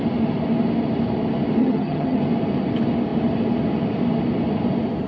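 Steady roar of an airliner cabin in cruise, engine and airflow noise with a constant low hum.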